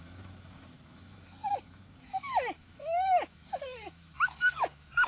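A dog whining and yelping in a run of about six short, high cries that swoop up and down in pitch, starting about one and a half seconds in. Under them, the faint steady running of the Suzuki Samurai's engine.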